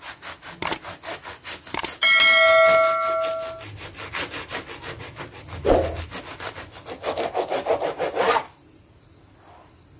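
Bread knife sawing through a toasted club sandwich on a cutting board: quick rasping strokes, several a second, stopping about eight and a half seconds in. About two seconds in, a metallic ring sounds for a second or so, and a dull knock comes about five and a half seconds in.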